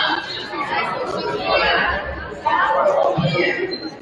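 Indistinct chatter of several people talking, echoing in a school gymnasium.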